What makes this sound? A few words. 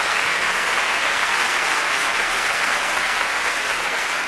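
audience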